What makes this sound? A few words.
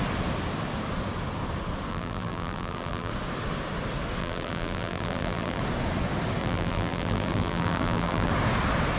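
ocean surf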